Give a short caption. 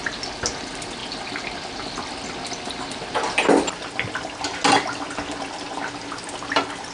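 Hot oil sizzling and crackling steadily around pieces of pear deep-frying in a pan.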